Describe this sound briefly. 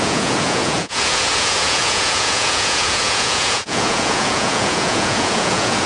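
Waterfall.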